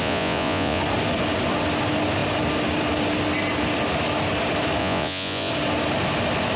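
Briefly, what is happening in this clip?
WAP-4 electric locomotive pulling slowly away from the platform, its cooling blowers and traction motors running with a loud, steady rushing noise over a steady hum.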